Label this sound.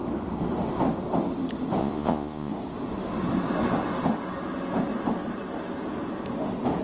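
electric train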